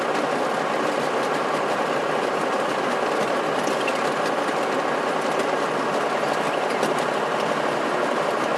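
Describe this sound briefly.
Diesel locomotive engine running steadily, heard from inside the cab, with occasional light clicks and rattles.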